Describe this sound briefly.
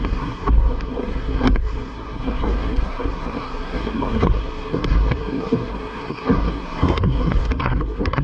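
Whitewater rapid: rushing, churning water and waves breaking around a loaded canoe, with wind buffeting the microphone.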